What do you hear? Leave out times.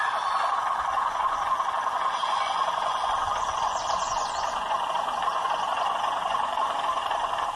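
Diesel engine sound from a OO gauge Class 37 model locomotive's DCC sound decoder, played through its small on-board speaker.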